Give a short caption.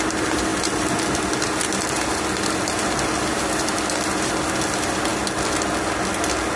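Salmon fillet cooking on a foil sheet in a pan: a steady sizzle with many small crackles and pops, over a steady low hum.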